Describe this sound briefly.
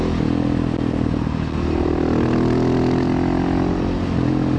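Husqvarna 701 Supermoto's single-cylinder four-stroke engine under way on the road. Its pitch climbs as it accelerates and drops back at each gear change.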